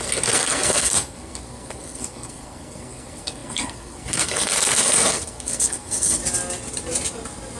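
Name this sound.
plastic packet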